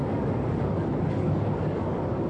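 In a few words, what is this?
train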